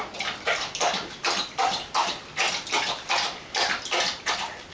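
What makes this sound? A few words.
puppy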